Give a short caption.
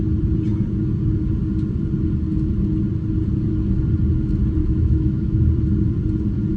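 Boeing 777-200ER airliner cabin noise: a steady low rumble of the jet engines and airflow, with an even hum running through it.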